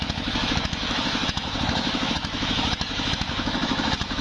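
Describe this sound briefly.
Single-cylinder stationary diesel engine running steadily, driving a belt-driven circular saw that is cutting lengthwise through a waru log. Over the engine's rapid even firing there is a higher band of cutting noise from the blade.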